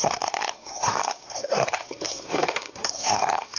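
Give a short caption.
Close-miked crunching and chewing of mini hard candies: rapid, irregular crackling crunches with brief pauses.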